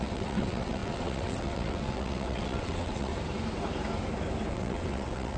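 Old city bus's diesel engine idling steadily, heard from inside the passenger cabin, with a brief knock about half a second in.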